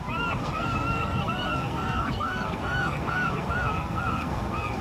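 A flock of waterfowl calling: many short, arched calls overlapping in a busy chorus that thins out near the end, over a low steady background rumble.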